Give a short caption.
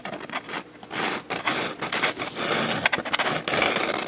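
Depron foam pieces scraping and rubbing as they are handled and a CA glue bottle's nozzle is drawn along a foam edge.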